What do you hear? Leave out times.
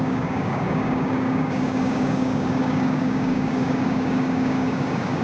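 Locomotive running as it eases up to a passenger coach for coupling.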